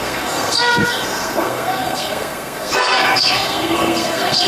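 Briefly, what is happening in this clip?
Small birds such as sparrows chirping in short clusters of quick falling notes, mixed with brief steady-pitched calls.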